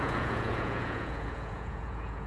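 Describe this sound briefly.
Old vehicles driving past one after another with engines running over a steady low engine hum.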